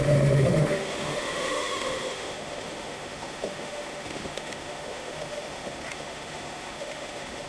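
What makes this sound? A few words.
scuba bubbles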